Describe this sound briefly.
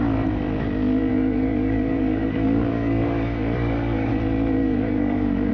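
Dirt bike engine running steadily under load on a rough trail, at an even pitch.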